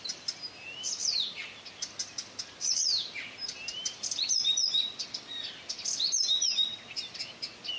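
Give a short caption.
Songbirds singing at night.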